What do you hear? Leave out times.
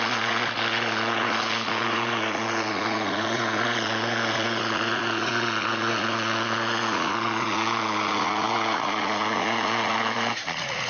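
Valmet tractor's diesel engine running flat out under full load as it hauls a weight-transfer sled in a tractor pull, its revs held nearly steady throughout.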